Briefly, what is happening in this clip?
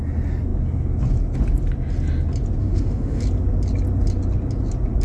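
A car driving slowly, its engine and tyres making a steady low rumble heard from inside the cabin, with scattered small clicks and ticks over it.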